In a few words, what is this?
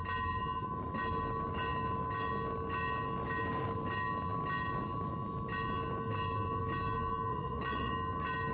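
church bell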